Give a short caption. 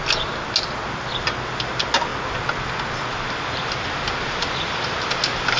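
Scattered light metallic clicks and ticks from a Milwaukee miter saw's blade and guard being handled as the flipped blade is refitted on its arbor, with the saw unplugged.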